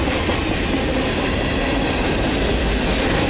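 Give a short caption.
Mixed freight train of boxcars, tank cars and autoracks passing close by, its wheels running steadily and loudly over the rails.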